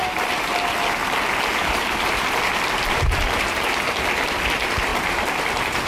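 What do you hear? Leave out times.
Audience applauding steadily.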